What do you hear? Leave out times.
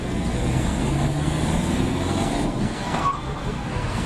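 Citroen C4 heard from inside the cabin while driving: a steady engine and road rumble.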